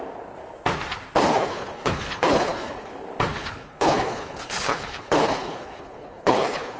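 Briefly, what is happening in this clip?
Legend 'Screw Face' 25-shot consumer firework cake firing shot after shot.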